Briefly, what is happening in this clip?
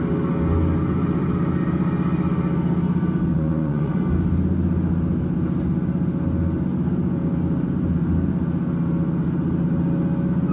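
Heavy diesel engine running steadily at an even pitch.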